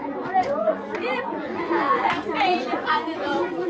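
A class of schoolboys chattering all at once, many overlapping voices with no one voice standing out.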